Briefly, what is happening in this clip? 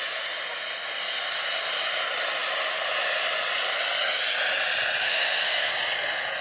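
Radio-controlled Bell 206B JetRanger III scale helicopter flying, its model turbine engine giving a steady high-pitched whine over the rotor's whooshing. The tone sweeps up and down as the helicopter banks and passes back and forth.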